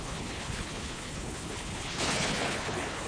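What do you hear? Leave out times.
Thunderstorm over a rough sea: a steady rush of wind and waves, with thunder swelling up several times.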